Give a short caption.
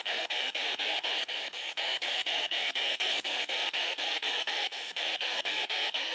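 Spirit box scanning radio frequencies.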